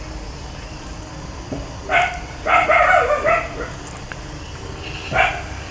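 A dog barking a few times: one bark a little over one and a half seconds in, a quick run of barks around three seconds, and another near the end.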